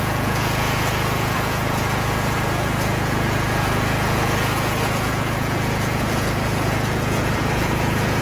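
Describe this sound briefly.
Riding lawn mower engine running steadily at a constant pitch as the mower is driven across the lawn.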